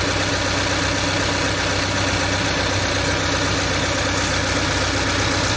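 Subaru Forester's flat-four boxer engine idling steadily.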